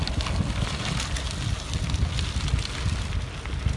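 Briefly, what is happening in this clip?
Wind buffeting the microphone of a camera carried on a moving bicycle, over the crackle of tyres rolling on a rough dirt road.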